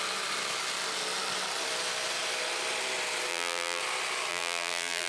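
A power tool's motor running steadily at constant speed for several seconds: an even whirring noise with a faint low hum under it.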